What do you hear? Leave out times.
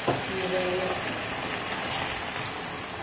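Pork and potato chunks sizzling in a wok, frying in the pork's own fat with no added oil.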